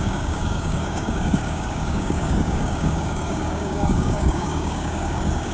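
Kubota MU5502 tractor's diesel engine running steadily under load as it pulls a bed-forming implement through tilled soil.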